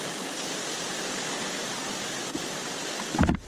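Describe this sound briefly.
Steady rush of a rocky mountain stream.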